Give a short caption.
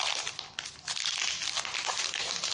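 Plastic candy-bar wrappers crinkling as they are handled and squeezed, in a series of crackly bursts separated by short pauses.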